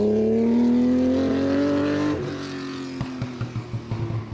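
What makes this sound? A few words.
race car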